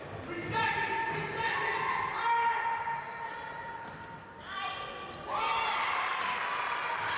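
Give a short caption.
Basketball game sounds in a large gym: a ball dribbled on a hardwood floor, with players and spectators shouting at intervals, all echoing in the hall.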